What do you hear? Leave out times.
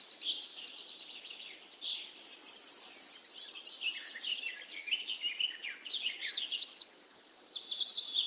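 Birdsong: several birds chirping and trilling at once, with quick falling trills and some high, held whistles.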